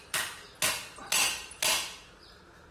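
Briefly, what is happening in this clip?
Cleaver chopping on a wooden cutting board.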